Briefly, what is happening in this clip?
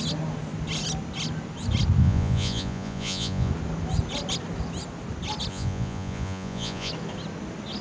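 Small birds chirping.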